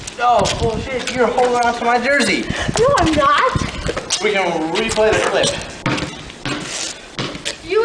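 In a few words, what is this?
basketball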